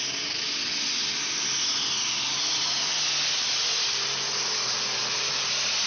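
Super stock pulling tractor's turbocharged engine running at full power as it drags the weight sled, with a steady high turbo whistle over a constant engine drone.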